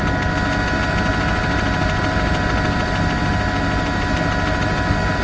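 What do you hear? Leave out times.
Steady helicopter noise heard from aboard the aircraft: a constant rushing hum with several steady high whining tones from the turbine.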